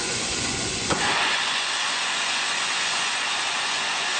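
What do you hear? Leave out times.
Steam hissing from the front end of LNER Peppercorn A1 Pacific 60163 Tornado, low by the cylinders.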